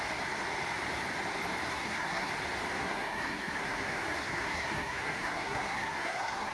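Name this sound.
train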